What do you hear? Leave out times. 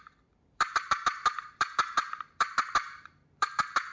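A cut box, a handmade two-piece wooden friction turkey call, worked by hand to make loud, sharp hen-turkey clucks and cuts.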